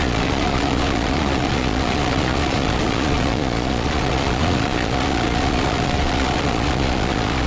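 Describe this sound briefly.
Combine harvester and tractor running steadily while harvesting corn: a constant heavy machinery drone with two steady hums.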